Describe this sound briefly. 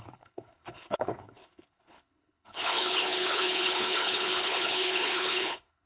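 Cordless drill spinning a twisted-wire tube brush inside the holes of an engine-governor casting, cleaning out paint and rust.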